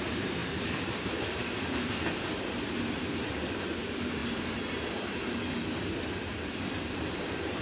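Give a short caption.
Loaded covered hopper cars of a grain train rolling past at speed: a steady rumble of wheels on the rails that holds at one level throughout.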